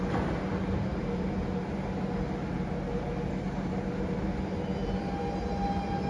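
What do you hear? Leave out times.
Siemens C651 metro train's traction motors whining as it pulls out of the station.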